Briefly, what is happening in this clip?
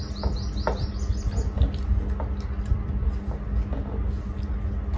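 A bird's rapid trill.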